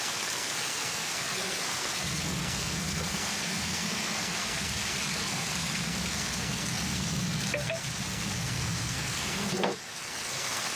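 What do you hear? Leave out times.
Heavy monsoon rain pouring steadily onto a flooded street, a loud even hiss.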